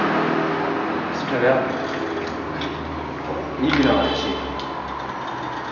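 Speech: a man talking in short phrases with pauses between them.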